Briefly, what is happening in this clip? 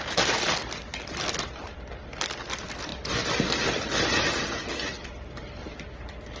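Clear plastic packaging crinkling and rustling as a T-shirt is pulled out of it and shaken open.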